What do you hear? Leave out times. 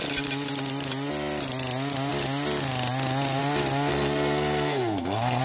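The small two-stroke petrol engine of a handheld power trenching shovel (gas jackhammer) is running under throttle. It starts loud and rough.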